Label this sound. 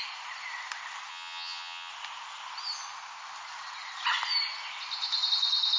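bird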